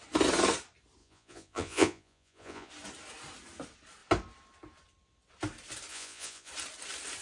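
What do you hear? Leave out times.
A cardboard box being opened by hand.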